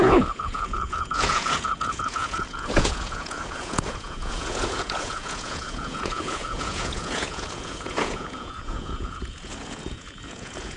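A frog calling in a rapid, even pulsing trill that stops about nine and a half seconds in, with several short knocks and rustles over it.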